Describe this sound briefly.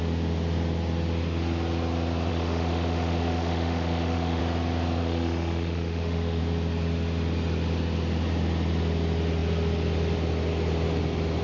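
Cessna 172P's four-cylinder Lycoming engine and propeller droning steadily at cruise, heard inside the cabin.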